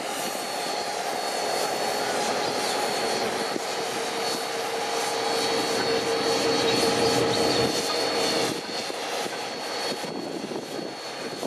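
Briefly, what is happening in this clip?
BB18¼ steam locomotive 1089 moving slowly, with a steady mechanical drone.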